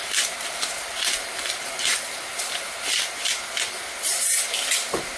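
Butter-and-milk sauce bubbling on high heat in a nonstick pan: irregular sharp pops and crackles over a faint hiss, with two louder knocks near the end.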